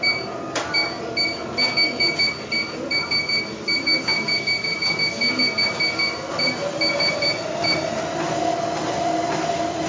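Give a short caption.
Treadmill motor running with a steady whine and footfalls on the belt, while the console beeps in quick repeated runs.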